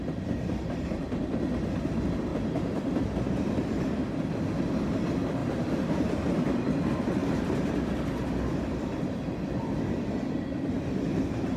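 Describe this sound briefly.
Freight train's covered hopper and tank cars rolling past close by.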